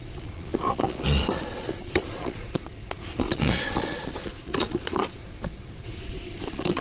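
Irregular clicks, knocks and rubbing from hands working a small mower tire on a mini tire changer, which is stuck and not coming loose.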